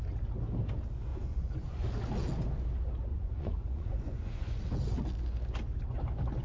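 Small fishing boat's engine running steadily at trolling speed, a constant low rumble, with wind buffeting the microphone and water rushing along the hull.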